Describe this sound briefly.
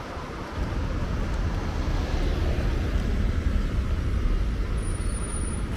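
Street traffic noise: a steady rumble of road vehicles.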